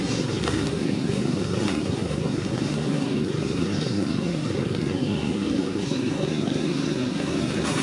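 A steady low motor hum, even and unbroken, with a few faint high chirps near the end.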